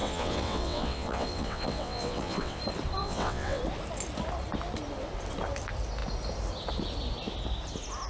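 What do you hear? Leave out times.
Footsteps climbing timber-edged earth steps: a run of irregular knocks and scuffs, with voices in the background.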